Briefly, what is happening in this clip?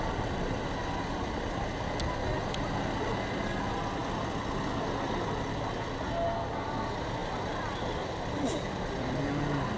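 Steady street din around a parked Renault Camiva fire truck: a vehicle engine running steadily, with people talking nearby. No siren is sounding.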